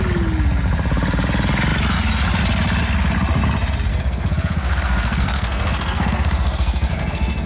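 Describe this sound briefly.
Old British pre-1965 trials motorcycle engines running at low revs with a throbbing beat.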